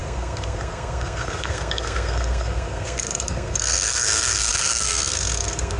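Spinning reel being cranked by hand with the anti-reverse switched off (two-way), its gears and rotor turning. A brief run of fast clicks comes just past halfway, then a louder hissing spin for about two seconds.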